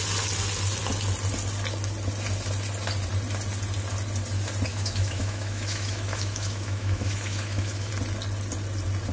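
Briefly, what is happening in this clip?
Banana-flower and chana dal vadai frying in hot oil in an iron kadai.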